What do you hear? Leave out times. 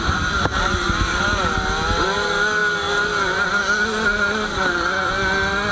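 Small two-stroke single-cylinder Jawa 50 motorcycle engine being ridden hard, its pitch rising and falling again and again with the throttle through the corners.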